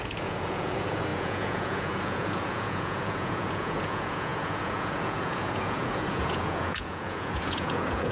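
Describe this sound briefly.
Steady road and engine noise heard from inside a moving vehicle's cabin at highway speed, with a few short sharp clicks or rattles over it.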